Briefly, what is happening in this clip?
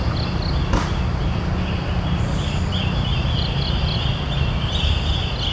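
Insects calling in a forest.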